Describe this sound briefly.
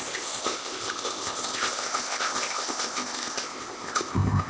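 Water gushing from a pump outlet pipe into a concrete tank, over the steady running of the old black diesel engine that drives the pump.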